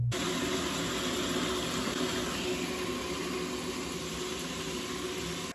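A steady, even rushing noise with a faint hum in it, starting suddenly just after the start and cutting off just before the end.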